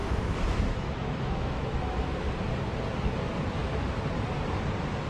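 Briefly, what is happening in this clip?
River rapids rushing through a narrow rock gorge: a loud, steady roar of white water that cuts in and out abruptly.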